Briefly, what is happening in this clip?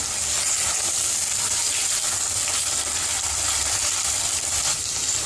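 Raw chicken pieces sizzling in hot oil with garlic-ginger and green chilli paste in a non-stick pot, stirred with a spatula that scrapes and knocks against the pan.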